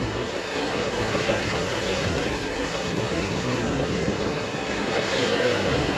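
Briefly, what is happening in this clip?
Triumph Explorer 1200 motorcycle riding along, its three-cylinder engine running under a heavy roar of wind and road noise.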